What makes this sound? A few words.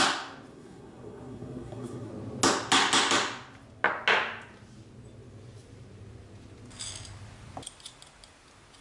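drill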